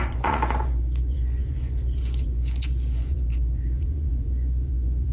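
Small pebbles being handled in the fingers, with a few light clicks of stone on stone or on fingernail and one sharp click about two and a half seconds in, over a steady low hum.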